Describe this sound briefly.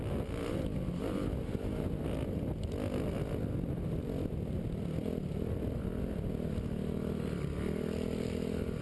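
Honda motocross bike's engine running hard under the rider, its pitch rising and falling over and over as the throttle opens and closes and the gears change.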